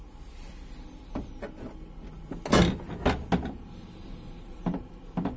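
Plastic water tank of a SANG PD12-DAR dehumidifier being pulled out of its housing: a series of plastic clicks and knocks, the loudest about two and a half seconds in.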